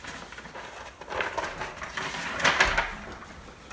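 A sheet of paper being handled and rustled in a few short bursts as it is lifted up.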